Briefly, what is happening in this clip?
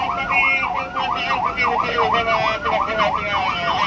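Fire truck sirens heard from inside a following car.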